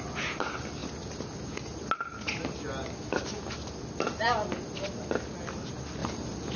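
Pickleball rally: paddles striking a hollow plastic ball, about half a dozen sharp pops roughly a second apart, two in quick succession near the end, over a steady high hiss.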